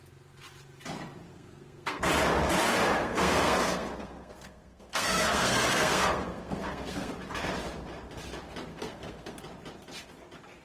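A motor-driven power tool run loud twice, each run about three seconds long; the second one dies away slowly over several seconds.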